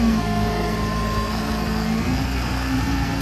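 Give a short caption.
Ram flatbed tow truck's engine idling.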